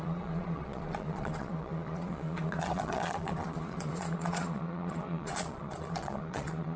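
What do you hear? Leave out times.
Small plastic dental supplies clicking and clattering as they are handled and set into a clear plastic compartment organizer box.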